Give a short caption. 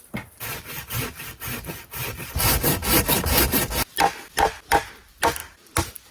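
Wood being worked with a hand tool: a stretch of rough rubbing or sawing.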